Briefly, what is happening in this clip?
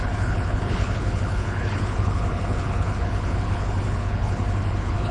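Steady machinery drone of a ship's engine room, a constant low hum with a steady whine over it, with a few faint clicks of handling.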